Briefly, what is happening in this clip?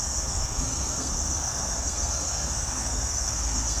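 A steady, high-pitched drone of forest insects under a low rumble.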